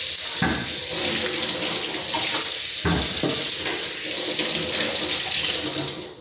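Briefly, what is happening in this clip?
Kitchen tap running into a stainless steel sink while chayote squash are rinsed by hand under the stream, with a few soft knocks from handling.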